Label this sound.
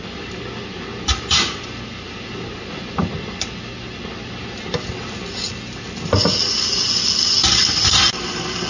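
sausage frying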